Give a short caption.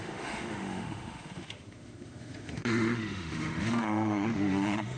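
Motocross dirt bike engines revving hard.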